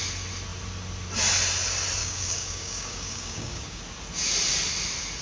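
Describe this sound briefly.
A person breathing hard in and out through the mouth or nose.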